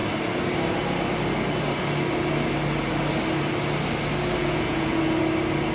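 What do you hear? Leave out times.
Steady machine hum of an idling CNC machining center, with a low drone and its overtone that waver slightly, and a faint high whine.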